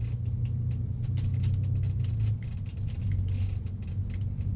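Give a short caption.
A steady low rumble of a double-decker bus's engine heard from inside the upper deck, with frequent light rattles and clicks from the bus body.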